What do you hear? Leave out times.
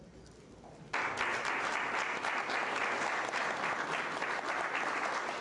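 Audience applauding.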